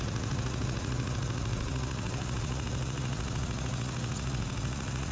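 Fishing boat's diesel engine running steadily: a loud, even engine noise with a strong low hum.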